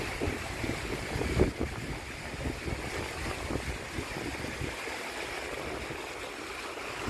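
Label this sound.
fountain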